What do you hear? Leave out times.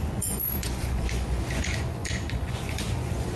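Hand tools clicking and clinking on metal as a wrench works the bolts of a Peugeot Kisbee 4-stroke scooter engine's side cover, in irregular short clicks, some in quick runs.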